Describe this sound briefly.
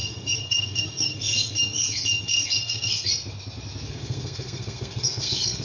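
A high, rapid chirping trill from small animals in two stretches.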